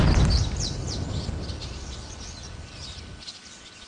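A hardcover Bible dropping onto a concrete path: one heavy thud right at the start, followed by a low rumble that fades out over about three seconds. Birds chirp faintly throughout.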